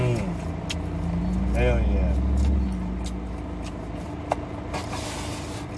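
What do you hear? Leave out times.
Steady hum heard inside a parked car.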